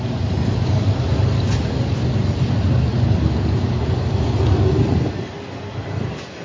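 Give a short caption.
CN freight train of autorack cars rolling steadily past, the wheels rumbling and clattering on the rails.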